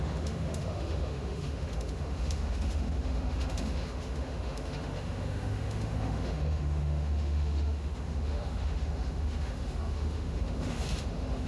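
Diesel engine of a Jelcz 120M city bus running while the bus is under way, heard from inside the cabin as a steady low drone, with occasional clicks and rattles from the bus body.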